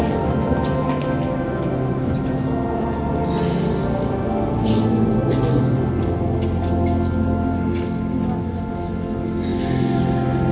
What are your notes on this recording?
Der Klang einer Messe in einer Seitenkalpelle, Schritte und Flüstern der Besucher | Sound of celebrating a mass, steps and whispers of visitors